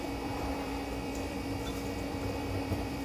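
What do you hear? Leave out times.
Steady electrical hum at one fixed pitch, with faint uneven scraping of batter being stirred in a stainless-steel mixing bowl.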